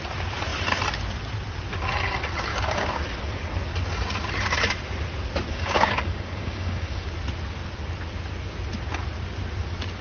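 Gutter water running into a clogged street storm drain grate, with short splashes and scrapes as a rake drags leaf and pine-needle litter off the grate. The loudest splashes come around the middle.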